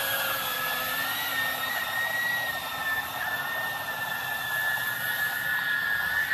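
Small FPV cinewhoop drone's brushless motors and propellers whining in flight: a steady high whine whose pitch wavers slightly.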